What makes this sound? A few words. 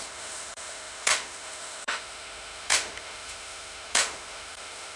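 air pistol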